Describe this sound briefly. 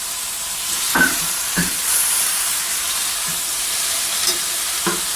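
Whole marinated chicken sizzling in a kadhai as it is turned with steel tongs, with scattered clinks of the tongs against the pan.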